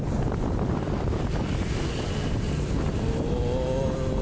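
Wind buffeting the microphone while riding a motorbike, a loud steady rumble with the bike running underneath. A short higher-pitched sound comes about three and a half seconds in.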